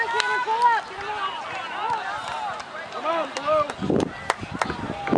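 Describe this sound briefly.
Spectators chattering on the sideline of a youth soccer match, several voices overlapping with no clear words, and a few sharp clicks.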